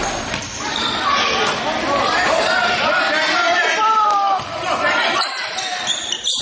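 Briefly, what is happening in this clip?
A basketball bouncing on a hardwood gym floor during play, with the voices of spectators and players throughout.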